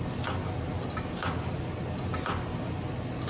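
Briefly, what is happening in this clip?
Kitchen knife slicing an onion on a plastic cutting board: irregular sharp knocks as the blade meets the board, some in quick clusters, over a low steady hum.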